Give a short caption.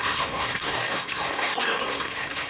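Chopped garlic sizzling in a sauce in a metal pot as a metal ladle stirs and scrapes it, with frequent clicks of the ladle against the pot.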